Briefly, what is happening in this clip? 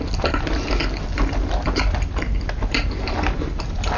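Close-miked chewing of an overstuffed macaron: a steady run of soft, wet mouth clicks and smacks.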